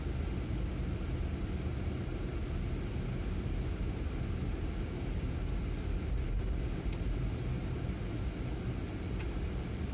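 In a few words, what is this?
car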